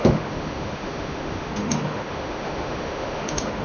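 A few faint computer mouse clicks, spaced irregularly, over near-silent room tone.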